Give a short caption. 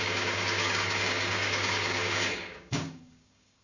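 Cormak ZX 7045 geared-head mill-drill running, its spindle cutting holes in an aluminium plate, with a steady gear whine and hum.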